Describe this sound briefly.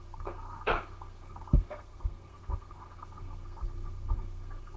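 Steady low electrical hum, with scattered soft low thumps and a few sharper clicks.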